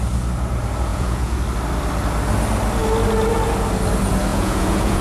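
Kenworth T800 tractor-trailer coming down the grade and passing close, its diesel engine running under the hiss of tyres on wet pavement. The sound grows louder as the truck nears.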